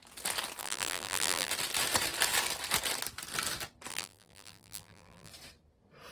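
Packaging crinkling and rustling as it is handled, busy for about four seconds and then dying away to a few faint rustles.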